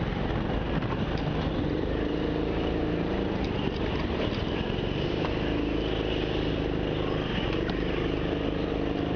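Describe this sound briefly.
Go-kart engine heard close from on board, rising in pitch along each straight and dropping back for each corner, several times over. Short tyre squeals on the slick concrete come in a few of the corners.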